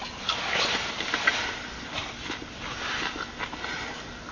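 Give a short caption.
A person eating popcorn: soft chewing and small crunches, with a few light clicks and rustles as a plastic cup is picked up and drunk from.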